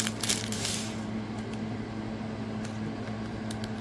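Brief rustling of handled packaging in the first second, then a few faint ticks, all over a steady low electrical hum.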